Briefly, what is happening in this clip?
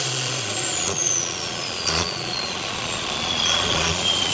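Turbocharged diesel pulling truck at full throttle dragging a weight-transfer sled, its engine note slowly sinking as the load builds.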